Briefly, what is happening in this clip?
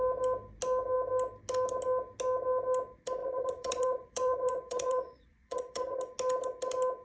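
Morse code sent by hand on a small paddle key: a steady beep keyed on and off in dots and dashes, with sharp clicks at each element. It spells out a ham-radio exchange, 'QTH IS YOKOHAMA' and 'NAME IS TAKA'.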